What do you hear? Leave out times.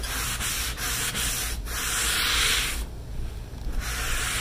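A rag wiping back and forth along a buffet top, lifting off excess oil-based wood stain along the grain.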